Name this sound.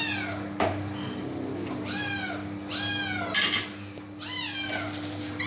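cat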